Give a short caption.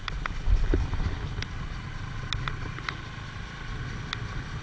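AJS Tempest Scrambler 125's single-cylinder four-stroke engine running steadily as the bike cruises, with scattered sharp clicks.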